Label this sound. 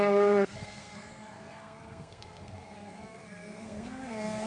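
motorcycle engine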